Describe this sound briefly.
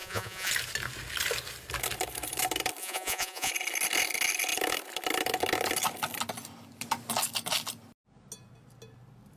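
Hands pressing and kneading foamy, crumbly slime, giving dense crackling and popping clicks.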